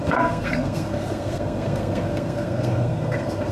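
A bundt cake mold and ceramic serving plate knocking once against the table about half a second in, with a couple of light clicks right after, as the turned-out cake is handled; then only a faint steady room hum.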